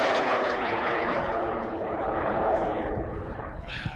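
A J210 high-power rocket motor burning as a Katana model rocket climbs after lift-off: a loud, steady rushing roar whose tone slides lower as the rocket climbs away, fading near the end.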